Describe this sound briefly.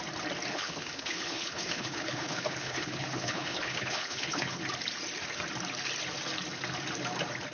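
Tap water running into a stainless-steel sink.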